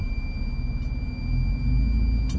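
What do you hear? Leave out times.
Low rumble inside a vehicle's cab as it moves slowly over rough ground, swelling and easing, with scattered knocks and rattles. A steady high-pitched whine runs underneath.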